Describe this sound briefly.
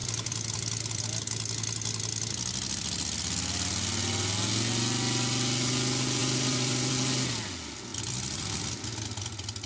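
A motor vehicle's engine running steadily.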